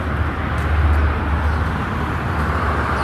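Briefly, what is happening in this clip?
Road traffic.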